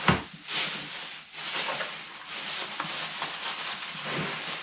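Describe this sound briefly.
Thin plastic grocery bags rustling and crinkling in uneven bursts as items are pulled out of them.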